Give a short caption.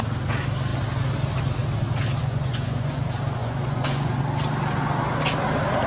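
Steady low hum of a running motor with a faint noisy background and scattered small clicks.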